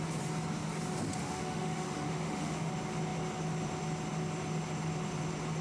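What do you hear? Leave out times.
Airbus A319 jet engines heard from inside the cabin while taxiing: a steady hum with a higher whine over a constant rushing noise.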